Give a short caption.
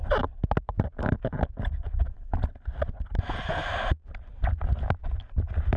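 Muffled underwater sound from a camera submerged in the sea: a steady low rumble of moving water with a faint hum.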